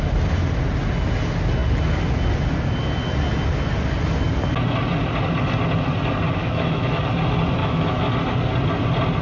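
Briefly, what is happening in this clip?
Low, steady engine rumble of motor yachts under way.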